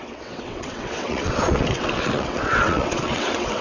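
Wind buffeting the microphone of a camera carried on a moving bicycle: a low, gusty rumble that grows louder about one and a half seconds in.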